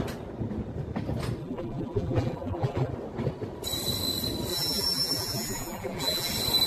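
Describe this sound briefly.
Passenger coaches of a departing train rolling past, the wheels running and clicking over rail joints.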